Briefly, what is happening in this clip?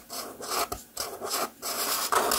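Felt-tip oil marker nib scratching across paper as cursive letters are written, in irregular runs of strokes broken by brief pauses.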